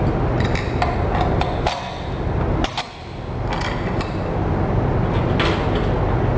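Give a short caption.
Irregular light clicks and taps of metal tools and parts being handled as a clutch booster is reassembled in a bench vise, over a steady background hum.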